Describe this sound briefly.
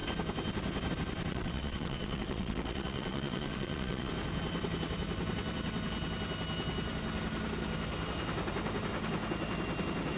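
Bell UH-1 Huey helicopter running with its rotor turning, heard from inside the cockpit: a steady low drone and rapid rotor pulsing under the thin whine of its Lycoming T53 turboshaft.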